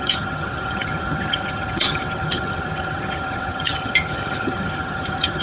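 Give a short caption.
A fork clicking lightly and irregularly against a small glass bowl of dipping sauce, with faint chewing, over a faint steady hum.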